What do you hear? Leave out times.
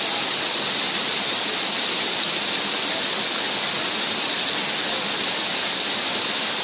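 Waterfall pouring over a rock face onto rock and into a shallow pool: a steady, even noise of falling water.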